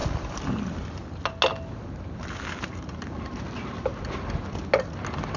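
A few light clicks and taps of hands handling parts around the carburetors of a Honda three-cylinder four-stroke outboard, near the plastic float-bowl drain tube, over a low steady background.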